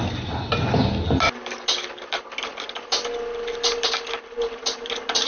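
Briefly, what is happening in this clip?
Chopsticks stirring fish pieces and sliced lemongrass in an unglazed clay pot: a run of irregular clicks and taps as the chopsticks knock against the pot and the food.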